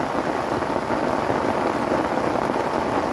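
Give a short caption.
Heavy rain falling steadily on a tarp shelter and the surrounding foliage, with scattered louder drops.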